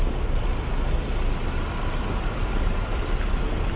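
Road traffic: a steady low rumble of cars passing along a city street.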